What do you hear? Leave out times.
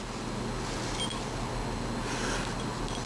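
Ultrasonic cleaner with small airsoft gun parts in its basket, running with a steady low hum and a hiss, broken by many irregular sharp clicks and ticks.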